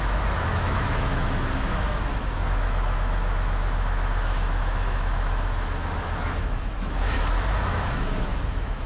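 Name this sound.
diesel engine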